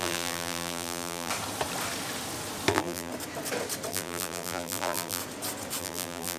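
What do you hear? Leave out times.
Food sizzling on a wire grill over coal briquettes, a steady hiss.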